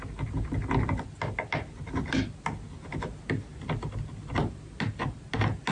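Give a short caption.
Agate burnishing tool working over gold-leafed ornament: irregular light clicks and taps with short scrapes as the leaf is pressed into the crevices and burnished.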